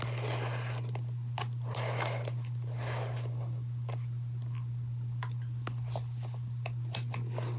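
Windmere DF-7 7-inch table fan running with a steady low motor hum, while a hand handles its plastic base, making rustling scrapes and a few sharp clicks, the loudest about one and a half seconds in.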